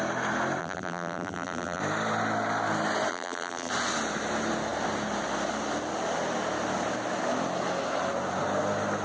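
Jet ski engine running at speed over open water. Its pitch climbs and falls back, and the sound swells, about two and a half to three and a half seconds in, then holds steady.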